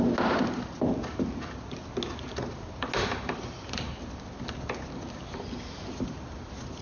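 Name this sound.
door handle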